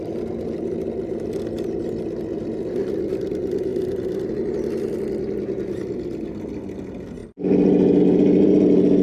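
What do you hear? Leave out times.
Traxxas TRX-4 RC crawler's electric motor and gearbox whining as it crawls over rock, the pitch wavering up and down with the throttle.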